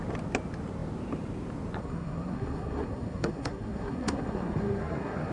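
A scattering of sharp clicks and small metal rattles as a key turns in a TVS Ntorq scooter's fuel-lid lock and the fuel cap is opened, over a steady low background hum.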